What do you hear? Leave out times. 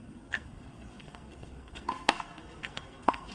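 One-wall handball being played: sharp smacks of the small rubber ball off gloved hands, the wall and the concrete court.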